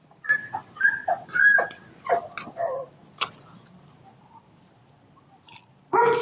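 Dalmatian puppy making a run of short, high yips and whines, then a louder bark burst near the end.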